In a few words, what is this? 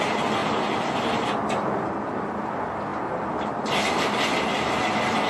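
cordless power tool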